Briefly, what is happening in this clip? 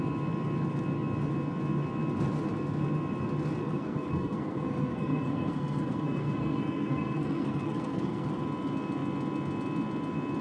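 Airbus A320 jet engines at takeoff thrust heard inside the passenger cabin during the takeoff run and climb-out: a steady loud roar with several steady whining tones.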